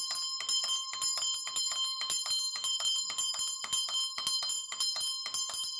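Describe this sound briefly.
Early-19th-century English clockwork burglar alarm by John Linwood going off: its spring-driven movement shakes a brass bell so that it is struck rapidly and without pause, a steady, loud ringing. The door it is tied to has been opened, pulling the string that releases the clockwork.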